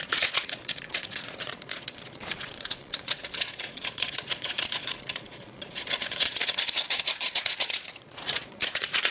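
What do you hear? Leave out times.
Foil seasoning sachets from Maggi curry instant noodles crinkling and crackling as they are shaken and squeezed empty over a pot, a dense run of rapid clicks that rises and falls in bursts.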